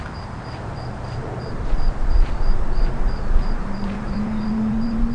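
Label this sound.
cricket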